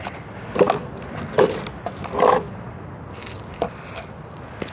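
A few short rustles and knocks, about five in all, the loudest a little past the middle: handling noise from a plush toy and the phone being moved right at the microphone.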